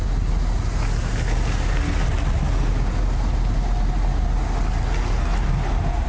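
A car driving at speed: a steady low rumble of road and wind noise.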